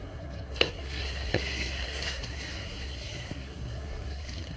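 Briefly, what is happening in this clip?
Fishing boat's engine running steadily with a low rumble.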